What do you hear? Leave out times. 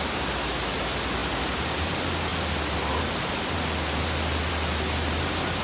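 A steady, even hiss with a low rumble underneath that swells and fades.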